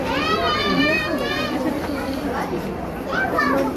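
Children's high-pitched voices calling out over a steady background of crowd chatter, with one long wavering call near the start and a shorter one near the end.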